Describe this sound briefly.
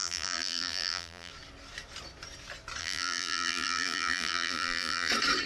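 Wire whisk beating runny cake batter in a steel bowl, a steady continuous run of strokes against the metal.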